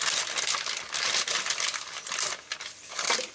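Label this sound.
paper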